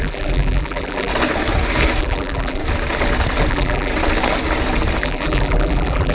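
Wind rumbling and buffeting on the microphone of a moving bicycle, with a steady low road noise underneath.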